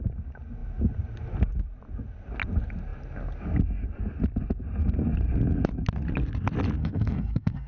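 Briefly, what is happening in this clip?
Sea water rushing and sloshing over a GoPro's waterproof housing as it moves through the water, with scattered sharp knocks against the housing.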